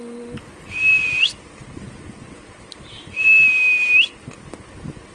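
A person whistling two held high notes, each under a second long and sliding up at the end; the second is longer and louder. There is a short low hummed note just before them.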